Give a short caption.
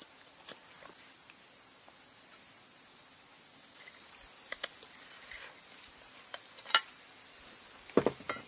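Steady high-pitched drone of insects, with a few scattered sharp knocks and scrapes of a knife working green bamboo.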